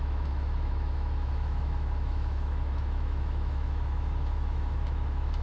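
Kenworth cement mixer truck running steadily while its drum spins to discharge concrete: a loud, even, deep engine drone with a faint steady whine above it.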